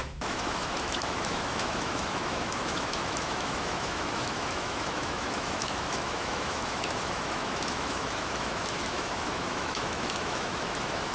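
Steady rain starting suddenly about half a second in, with scattered drops ticking on window glass.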